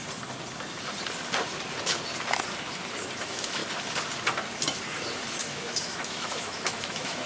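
Hushed room full of people, a steady background hiss broken by scattered small clicks, knocks and rustles, a few every second, as people shift, handle paper and move about.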